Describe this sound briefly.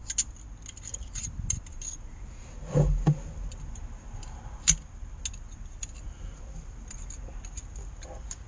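Metal scraper scraping and clicking against the engine block's sealing flange around the crankshaft, cleaning the mating face before a new crankshaft oil seal goes in. Irregular sharp metallic scrapes and ticks.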